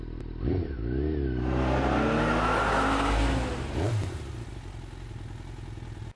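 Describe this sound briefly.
Motorcycle engine idling, with two short clicks.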